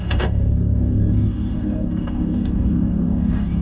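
Steady low hum of an idling vehicle engine, with a couple of sharp clicks near the start as the oil dipstick is drawn out of its tube.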